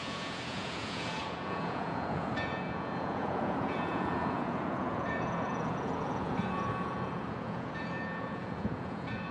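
Steam locomotive New Haven 3025 hissing steam low around its wheels, which cuts off sharply about one and a half seconds in. After that a bell rings steadily, about once a second, over a softer steady hiss.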